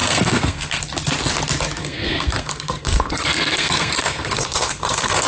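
Scissors snipping at a clear plastic packaging sleeve: a run of small clicks with the plastic crinkling.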